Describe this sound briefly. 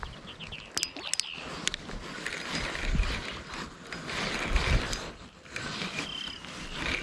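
Fishing reel cranked in bursts while a hooked bass is played in, with clicks and knocks from handling the rod.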